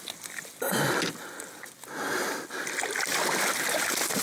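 Water splashing and sloshing in shallow, grassy bank water, with rustling and handling noise: a short burst of splashing, then louder, more continuous splashing and clicks through the second half.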